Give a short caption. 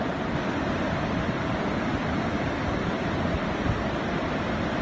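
Steady rush of a fast mountain river.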